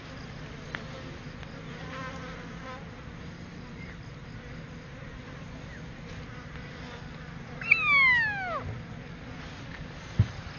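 A young kitten meows once loudly about seven and a half seconds in, a high call falling steeply in pitch over about a second, after a fainter, shorter mew near the start. A steady low buzz runs underneath.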